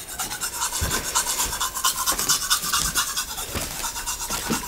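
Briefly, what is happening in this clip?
Teeth being brushed with a toothbrush.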